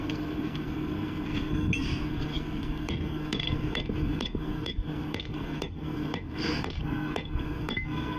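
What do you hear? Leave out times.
Hand hammer striking a punch driven into a hot railroad spike on a steel anvil, widening the hole for a bottle opener.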